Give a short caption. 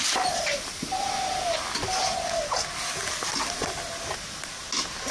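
Grated coconut and sugar frying in a metal wok over a wood fire.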